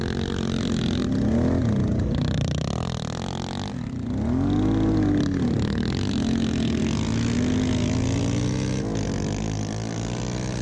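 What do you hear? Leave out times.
Green quad's engine heard from the rider's seat, revving up and easing off again and again as it accelerates and slows through the corners of a dirt track.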